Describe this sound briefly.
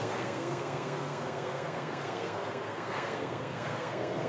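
Dirt semi-late model race cars' V8 engines running at racing speed around the track: a loud, steady drone whose engine pitch rises and falls as the cars pass.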